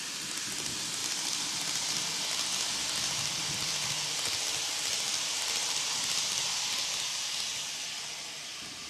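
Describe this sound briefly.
N gauge model train rolling on TOMIX canted track: a steady rushing hiss of wheels and motor.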